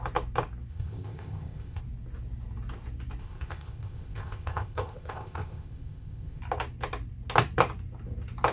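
Scattered light clicks and taps of a screwdriver and small screws against the hard plastic back panel of an all-in-one computer as the screws are worked out, with three louder clicks near the end.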